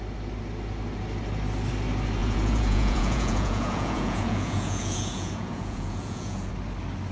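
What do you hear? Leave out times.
A CrossCountry HST's Class 43 power car, with its MTU V16 diesel engine, runs into the station.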